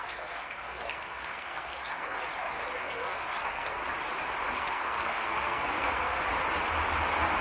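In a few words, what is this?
creek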